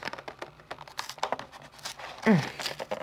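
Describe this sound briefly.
Clear plastic blister packaging and a cardboard toy box crinkling and crackling as they are handled and pulled apart, in a run of short crackles and clicks.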